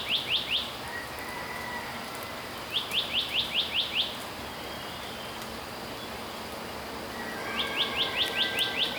水上巷, 桃米里 Puli Township - early morning
Morning in the mountains, Bird sounds, Traffic Sound, raindrop
Zoom H2n MS+XY
21 April 2016